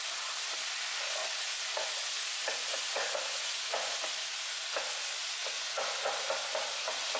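Chicken strips, zucchini and yellow bell pepper sizzling in a nonstick frying pan with a steady hiss, as a spatula stirs through them, with short scrapes and taps of the spatula against the pan at irregular intervals.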